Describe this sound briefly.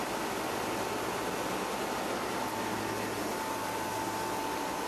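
Refrigeration condensing unit running steadily on its first run after a compressor replacement: a replacement two-speed Bristol compressor with the condenser fan blowing. It gives an even rush of air over a low hum.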